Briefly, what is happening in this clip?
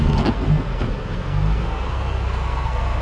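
Engines of 4x4 vehicles running as they drive slowly over a dirt track, a steady low hum.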